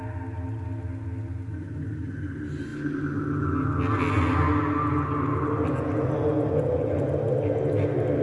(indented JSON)
{
  "title": "Kirche am Tempelhofer Feld",
  "date": "2011-04-15 17:40:00",
  "description": "Innenraum mit Stimme+Bassklarinette (wanco)",
  "latitude": "52.48",
  "longitude": "13.38",
  "altitude": "51",
  "timezone": "Europe/Berlin"
}